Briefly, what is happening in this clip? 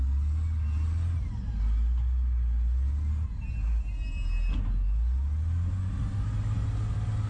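Large truck's diesel engine running loudly under load, its revs rising and falling again and again.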